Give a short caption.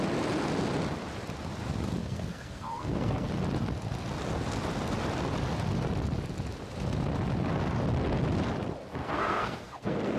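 Wind buffeting the microphone of a helmet-mounted camera during flight under an open parachute: a loud, gusty rushing and rumbling that rises and falls.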